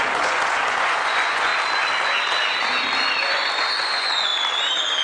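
Audience applauding steadily, with a thin high tone running over the clapping that slides down near the end.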